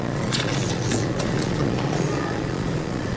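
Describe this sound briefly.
Chewing and biting a mouthful of green papaya salad with noodles.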